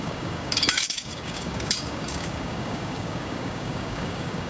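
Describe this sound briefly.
Metal poles of a DOD (Doppelganger) camp cot clinking and knocking together, with the nylon cot bed rustling as a pole is fed into its sleeve. The clinks come in irregular clusters.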